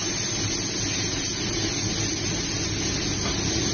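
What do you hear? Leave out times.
Freshly drained fusilli sizzling in hot garlic oil in a frying pan: a loud, steady hiss.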